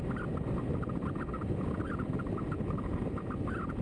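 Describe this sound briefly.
Motorcycle on the move: a loud, steady rush of wind on the microphone with the engine running underneath, unchanging throughout.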